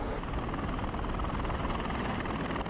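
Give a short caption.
Bell Boeing V-22 Osprey tiltrotor flying in helicopter mode: its proprotors and twin turboshaft engines make a steady, heavy rumble.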